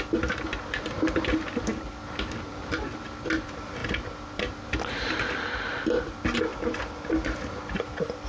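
Irregular light clicks and taps of a plastic food processor bowl and its fittings being handled as chopped parsnip is cleared out of it, with a short scraping rustle about four and a half seconds in and a sharper knock just after. The motor is not running.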